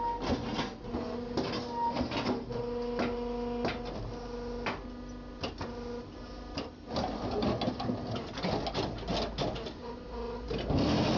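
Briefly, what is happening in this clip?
Hydraulic concrete block-making machine running: a steady hum from its motors and hydraulic pump under repeated clanks and knocks of steel parts.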